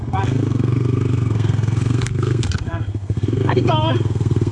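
Dirt bike engine running at low revs, a steady rapid pulsing, as the bike moves slowly along a narrow trail; it eases off briefly about halfway through and again near the end.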